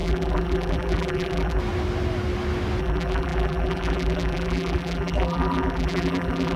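Sightseeing icebreaker under way into drift ice: a steady, loud low rumble with a constant hum running underneath.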